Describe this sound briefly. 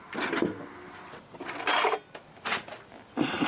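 Cylinder head of a Honda K20 engine being worked loose and lifted off the block: a scattering of separate metal knocks and clunks.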